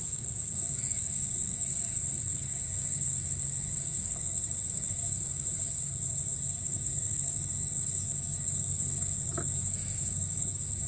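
Steady, high-pitched drone of insects such as crickets or cicadas, over a low, even background rumble.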